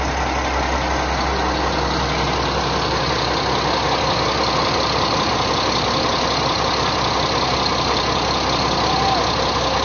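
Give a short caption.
Diesel railcar engine idling steadily with a low hum while the train stands at the platform.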